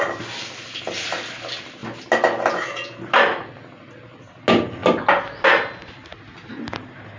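Metal spatula clanking and scraping against a metal kadai as fried potatoes are scooped out into a steel bowl: separate sharp clanks with short ringing, then a quick cluster of several clanks about four and a half seconds in.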